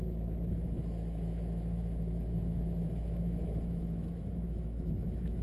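Small fishing boat's outboard motor running steadily at constant pitch under way, with a low rumble of wind and water underneath.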